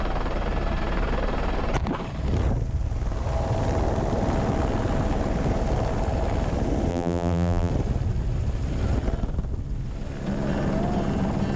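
Helicopter engine and rotor noise, loud and steady, with wind rushing in at the open cabin door, picked up close by a handheld camera's microphone. It breaks off briefly about two seconds in, then runs on.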